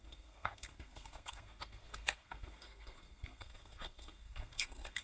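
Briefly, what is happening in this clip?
A person biting and chewing food close to the microphone: irregular wet mouth smacks and small crunchy clicks.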